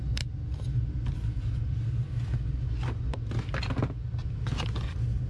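A steady low rumble under scattered clicks, knocks and rustles as objects are handled and set in place.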